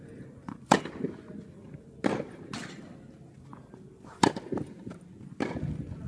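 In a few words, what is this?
tennis ball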